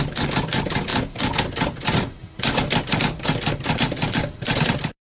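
Typewriter keys being struck in a rapid, uneven run of clicks. The typing pauses briefly about halfway, resumes with one louder strike, and cuts off suddenly about four and a half seconds in.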